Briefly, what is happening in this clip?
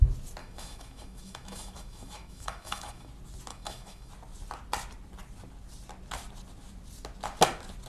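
Tarot cards being shuffled and handled: soft, scattered rustles and small clicks.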